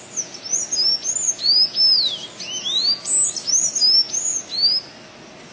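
Sanhaço-azul (blue-grey Thraupis tanager) singing: a quick run of high, squeaky notes, each sliding up and down in pitch, lasting about five seconds, over a steady faint hiss.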